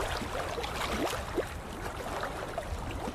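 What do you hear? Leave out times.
Water gurgling and lapping along the hull of a slowly moving boat, swelling and easing in irregular surges.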